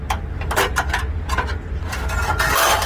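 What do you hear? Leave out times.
Irregular metal clanks and rattles as a Streetbag folding fire pit is folded and packed into its carry case, its metal panels and case knocking together, with a dozen or so sharp knocks spread unevenly throughout.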